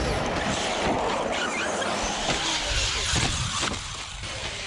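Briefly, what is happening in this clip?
Brushless electric motor of a 1/7-scale Arrma Fireteam RC truck whining up and down in pitch with the throttle, over heavy tyre and wind noise from an onboard camera. The sound breaks off abruptly a few times between cut-together runs.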